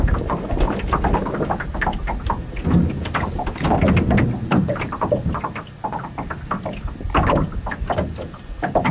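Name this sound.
water lapping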